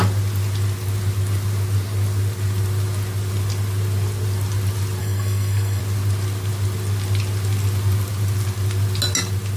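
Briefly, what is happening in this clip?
Pakora batter frying in hot oil in a pan, the oil sizzling steadily, over a steady low hum, with a few sharp clicks scattered through.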